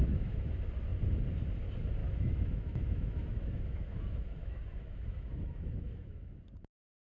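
Car driving slowly along a rough dirt street, heard as a low rumble of engine and road noise with wind buffeting the car-mounted microphone. It fades gradually and cuts off abruptly near the end.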